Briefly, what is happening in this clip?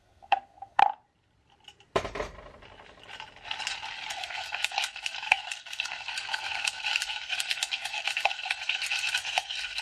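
A spoon stirring iced coffee in a glass, clinking steadily against the glass and the ice. A few separate clinks come first.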